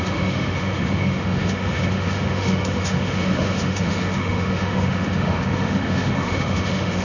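Wood pellet machine running with a steady, loud mechanical hum. Fresh pellets pour out of a chute and rattle onto a steel tray with scattered sharp clicks.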